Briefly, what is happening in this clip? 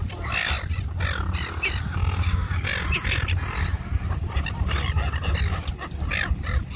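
A flock of silver gulls squawking: many short, harsh calls one after another, over a steady low rumble of wind on the microphone.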